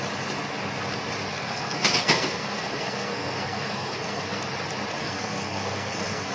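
Steady hum of an induction cooktop with chicken and spices sizzling in oil in an aluminium pressure cooker, and a brief scrape of a wooden spoon against the pot about two seconds in.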